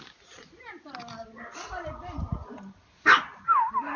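A pug puppy barks once, short and sharp, about three seconds in.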